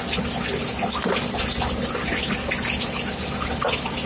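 Chewing with the mouth open: faint, wet smacking and clicking of soft food being chewed, with a sharper click about a second in and another near the end.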